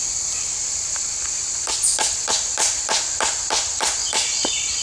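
Knife blade chopping at a block of maple sugar to break off a chunk: a run of sharp taps, about three a second, starting about two seconds in. Insects hum steadily behind it.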